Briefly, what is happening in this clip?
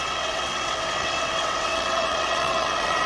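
Valmet 985 tractor engine running steadily under load as it pulls an offset disc harrow through the soil, a pitched drone that grows steadily louder as the tractor comes up close.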